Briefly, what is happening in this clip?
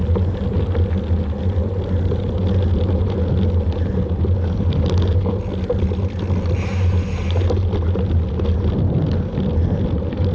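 Mountain bike riding down a dirt trail, heard on the bike-mounted action camera's microphone: steady wind buffeting and tyre rumble, with rattles and knocks as the bike goes over bumps.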